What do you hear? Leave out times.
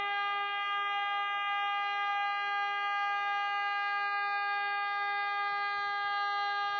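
Air horn of a 060-DA (LDE2100) diesel-electric locomotive held in one long, steady, unbroken blast.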